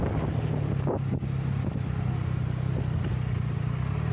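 Benelli TNT 302 motorcycle engine running steadily at a low road speed while riding, with wind rushing over the microphone. A couple of short knocks come about a second in.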